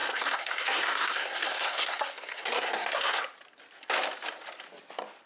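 Clear plastic packaging crinkling and crackling as it is handled, dense for about three and a half seconds, then fainter with a brief rustle about three and a half seconds in and another near the end.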